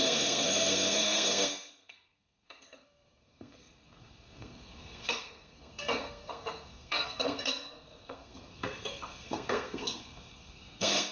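Pneumatic impact wrench hammering on a lawnmower engine's flywheel nut in two long bursts, one at the start and one near the end, with scattered clicks and knocks in between. The nut does not come loose.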